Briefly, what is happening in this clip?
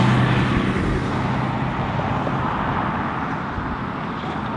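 Twin-engine jet airliner passing low over the runway with its engines at go-around thrust.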